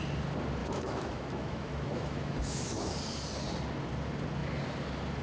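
Steady low hum of the hall, with a few thuds and a scuff as two wrestlers move and lock up on the ring canvas.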